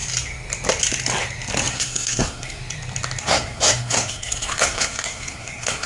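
Yellow utility knife slicing through packing tape and cardboard on a parcel, with irregular crinkling, scraping and tearing. Near the end the cardboard end of the box is pulled open.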